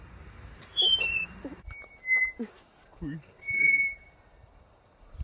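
Playground swing squeaking at its chain hangers: a short, high squeak about every second and a half as it swings, along with a brief laugh.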